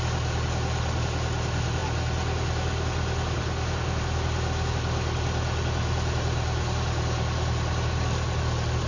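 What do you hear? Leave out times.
Diesel engine of a Kubota DC95 rice combine harvester running steadily at low speed.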